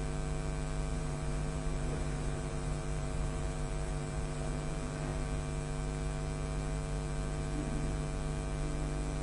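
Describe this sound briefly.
Steady electrical mains hum with many overtones, running under a hushed church.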